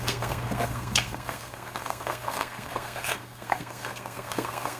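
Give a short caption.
Puppy pads crinkling and rustling as four-week-old puppies shuffle and nurse under their mother, with scattered small clicks and scuffs, over a steady low hum.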